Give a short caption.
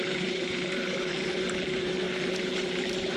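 Electric trolling motor on a bass boat running with a steady, even-pitched hum.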